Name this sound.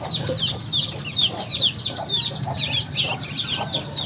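duckling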